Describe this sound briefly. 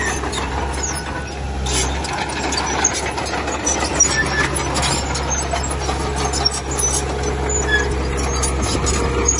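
Bulldozer's diesel engine working under load.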